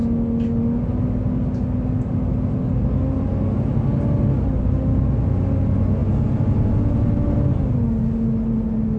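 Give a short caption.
Volvo B7TL double-decker bus under way, heard on the upper deck: engine running with a loud, hoover-like whine from its cooling fan.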